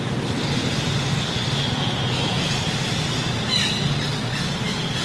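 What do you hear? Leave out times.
A steady high-pitched whine over an outdoor hiss, with a macaque gnawing and tearing at the fibrous husk of a coconut.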